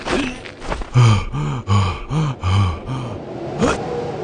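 A man's voice straining with effort: a short gasp, then a quick run of about six short grunts, each rising and falling in pitch.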